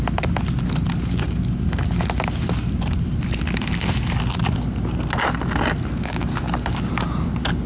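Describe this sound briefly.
A fork digging through crisp lettuce and noodles in a clear plastic salad container.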